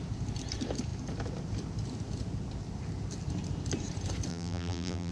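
Culling-tag clips and cords clinking and rattling at a bass boat's livewell as a fish is put on the next tag: a scattering of small clicks over a low steady rumble.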